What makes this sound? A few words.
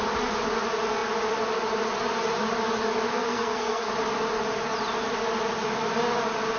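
bee swarm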